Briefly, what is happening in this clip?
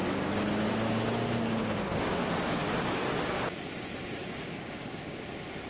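Stigfossen waterfall's water rushing in a steady, dense roar of noise.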